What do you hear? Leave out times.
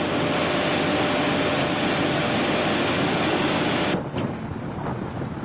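Loud, steady industrial machinery noise, through which a forklift's reversing alarm beeps in two short runs of evenly spaced beeps.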